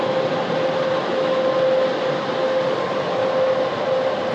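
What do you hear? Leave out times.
Touchless automatic car wash's air dryers blowing on the car, a steady rush of air with a constant whining tone, heard from inside the car's cabin.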